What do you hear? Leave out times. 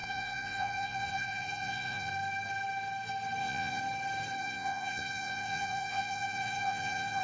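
Fire engine's warning siren sounding one steady, unbroken tone, with the truck's engine running underneath.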